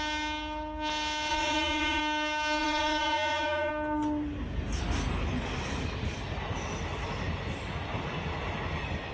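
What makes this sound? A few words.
train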